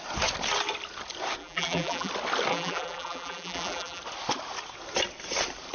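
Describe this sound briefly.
Creek water sloshing and splashing irregularly as people wade and push branches and log debris with long-handled tools, with a few short, sharp knocks.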